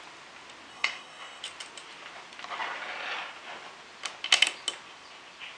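Fingers handling thin electrical wires and a plastic connector plug: scattered small clicks and a brief scraping rustle near the middle, then a quick cluster of sharper clicks about four seconds in.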